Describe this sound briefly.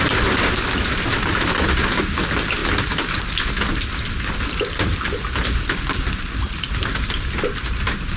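Steady rain falling, with many individual drops ticking sharply on nearby surfaces.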